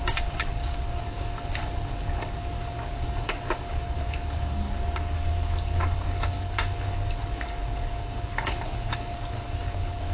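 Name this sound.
clicks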